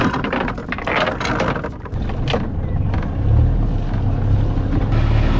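A few sharp knocks and clatter of gear being handled, then, from about halfway, the steady low running drone of a small sailboat's inboard engine.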